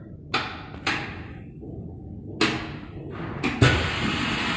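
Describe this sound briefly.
Pneumatic double-head hot press welding machine cycling: several sharp clacks, each with a short hiss of air.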